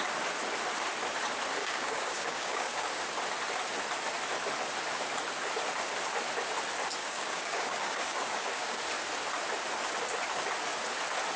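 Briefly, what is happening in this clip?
Heavy downpour: a steady, even hiss of rain with many close drops ticking and splashing on hard surfaces.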